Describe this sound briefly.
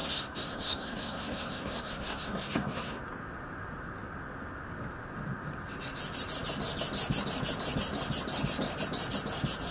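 A 52100 steel knife blade scraping back and forth on a 1000-grit waterstone used with only a little water, in quick, even strokes, grinding a small bevel onto the edge.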